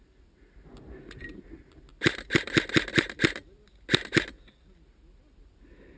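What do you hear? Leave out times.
Airsoft gun fired in rapid full-auto bursts.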